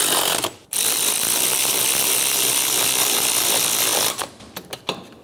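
Power ratchet running on 14 mm caliper bracket bolts in two runs: a short one that stops about half a second in, then a longer one of about three and a half seconds. It cuts off near the end and is followed by a few light clicks of the tool on the bolt.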